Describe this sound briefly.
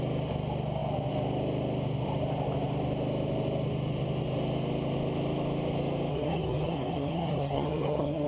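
International Harvester Scout II engine heard from the front air dam at track speed, with a steady rush of wind and road noise.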